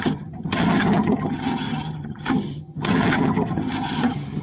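An old two-cylinder outboard engine being pull-started twice: each yank of the recoil starter cord cranks it over briefly, and it doesn't catch. The owner suspects fuel isn't getting through, since both plugs come out dry.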